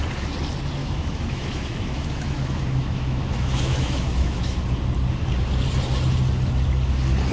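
Outboard motor running at idle: a steady low hum that grows louder about two and a half seconds in, with wind on the microphone.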